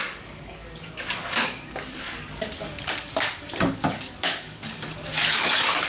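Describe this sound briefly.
Dishes and cutlery clattering and knocking together as they are cleared and washed at a sink.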